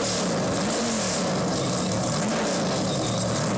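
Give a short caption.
Roush Ford NASCAR Cup stock car's V8 engine running loud while parked, held at a fast idle with slow rises in pitch.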